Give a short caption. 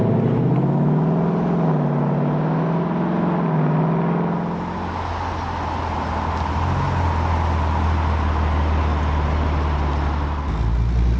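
American V8 car engines revving and pulling away.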